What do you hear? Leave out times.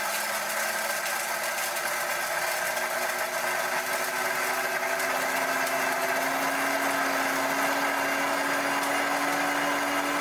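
2200-watt high-power blender motor running, grinding dry soybeans into flour.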